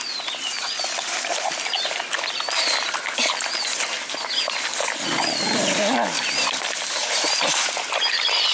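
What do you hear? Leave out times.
Wolf pups licking and lapping frozen yogurt from a paper cup, a patter of small wet clicks.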